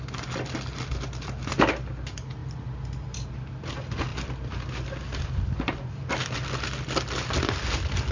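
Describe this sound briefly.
Thin plastic courier mailer being cut open with scissors and handled, crinkling and rustling irregularly as the plastic-wrapped box is pulled out.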